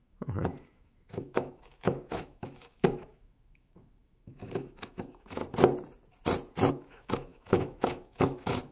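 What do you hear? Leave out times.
Serrated saw blade of a Stanley 12-in-1 multi-tool sawing a softwood 2x4 block by hand.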